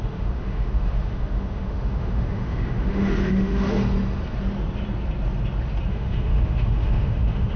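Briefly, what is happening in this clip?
Suzuki Carry Futura on the move, its engine and tyres making a steady low rumble.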